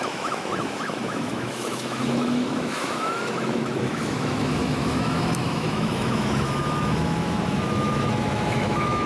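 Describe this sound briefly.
Road traffic at an intersection: engines running and vehicles passing.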